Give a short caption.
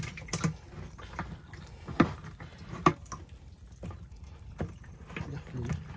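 Muddy water sloshing and splashing in irregular bursts as a person wades and sweeps a long-handled spiked fishing rake through it.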